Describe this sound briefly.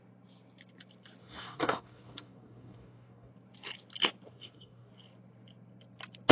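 White ABS support material cracking and snapping as it is picked and pried off a 3D-printed buckle with pliers and a knife: irregular sharp cracks and crackles.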